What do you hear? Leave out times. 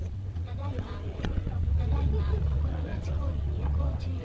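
Steady low drone of a pirate-style sightseeing ship's engine, heard aboard, with passengers talking in the background.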